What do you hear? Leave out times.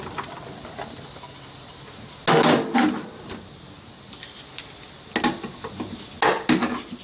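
A handheld Farberware can opener being cranked around the rims of metal cans.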